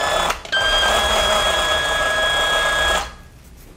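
Small electric hobby drill running with a steady high whine as it drills out the rivets holding a diecast Matchbox van's base. A short burst is followed by a brief break, then a longer run that stops about three seconds in.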